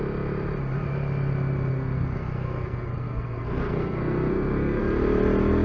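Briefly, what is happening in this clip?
KTM RC 125's single-cylinder engine running at a steady note.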